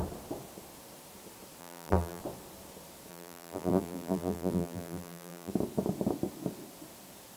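Distant fireworks shells bursting: two single bangs about two seconds apart, each with a short rumbling echo, then two rapid volleys of many bursts popping in quick succession.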